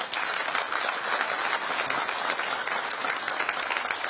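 An audience applauding, with many hands clapping at once in a dense, even patter.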